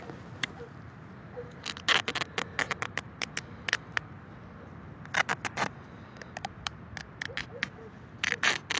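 Adhesive tape crackling as it is pulled off the roll and wrapped around a cherry graft, in three bursts of rapid crackles with scattered clicks between.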